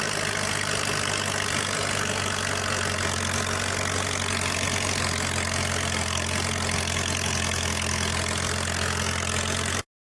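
Old crawler bulldozer's engine running loud and steady, heard close up from the machine itself as it travels along a gravel road.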